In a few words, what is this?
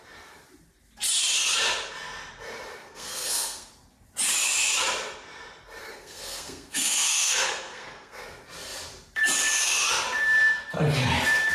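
breathing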